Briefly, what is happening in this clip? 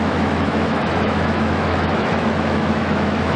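Diesel engines of heavy demolition excavators running steadily: a constant low hum under an even rushing noise, with no strikes or crashes.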